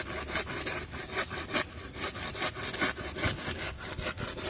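Dry bamboo leaf litter being scraped and raked aside by hand to uncover a bamboo shoot, in quick repeated rustling strokes, about three to four a second.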